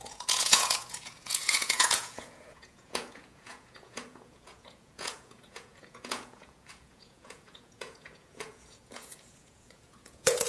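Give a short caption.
Close-up crunching as someone bites into an apple tanghulu, a mini apple in a hard, glassy sugar-syrup shell.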